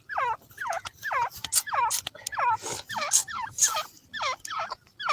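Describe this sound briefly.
Dakhni teetar (partridges) calling.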